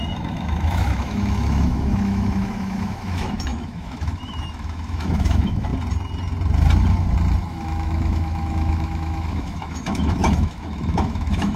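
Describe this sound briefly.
Diesel tractor engine running, louder and quieter by turns, with scattered knocks and clatters.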